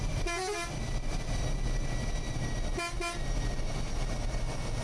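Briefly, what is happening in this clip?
Ashok Leyland Viking bus's diesel engine running steadily at cruising speed, heard from inside the cabin, with a steady high whistle over the low drone.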